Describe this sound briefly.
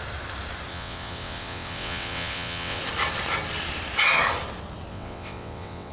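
Beef burger patties sizzling on a Blackstone flat-top griddle.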